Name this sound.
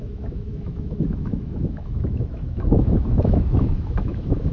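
wind and water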